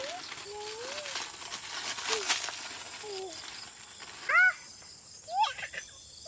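Crickets chirring in a steady high drone, with short rising and falling calls scattered through. The loudest call comes a little past halfway. A brief rustling clatter comes about two seconds in.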